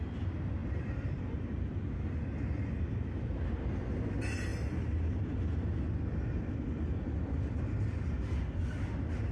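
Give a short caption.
Double-stack intermodal freight train rolling past: a steady, loud rumble of container-laden well cars on the rails, with wheels clicking over rail joints.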